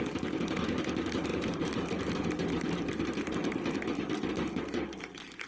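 Crowd applauding, a dense patter of many claps that dies away about four and a half seconds in.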